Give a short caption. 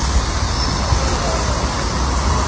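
Steady low wind rumble on the microphone over a faint outdoor hiss, with the quiet running of a small enclosed electric three-wheeler rolling slowly over concrete.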